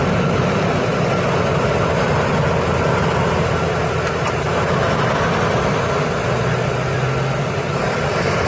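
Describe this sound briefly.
An engine running steadily under a continuous rushing noise, with a low even hum.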